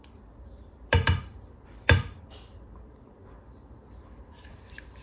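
Silicone spatula scraping egg yolk out of a glass bowl into a saucepan. There are two sharp knocks about a second apart, the first a quick double.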